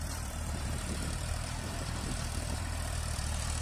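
Diesel tractor engine running steadily as it tows a trolley loaded with sacks over soft, wet ground.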